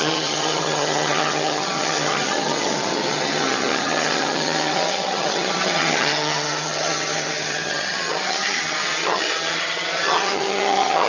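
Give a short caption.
Several minimoto racing minibikes' small engines buzzing around the track, overlapping, their pitches rising and falling as the riders accelerate out of corners and ease off into them.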